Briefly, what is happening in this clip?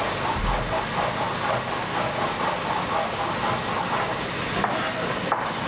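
A steady hiss throughout, with a few scattered knife taps on a wooden chopping board as an onion is sliced.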